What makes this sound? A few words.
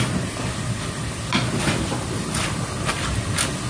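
spatula and wok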